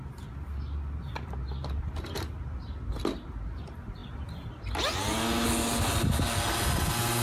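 Electric string trimmer fitted with a wheeled mowing deck: a few handling clicks and one sharp click about three seconds in, then about four and a half seconds in its motor spins up to a steady whine, with a couple of thumps as it starts cutting grass.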